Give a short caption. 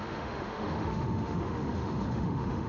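Bombardier Flexity M8D-NF2 electric tram passing close by, its wheels running on the rails with a high steady whine.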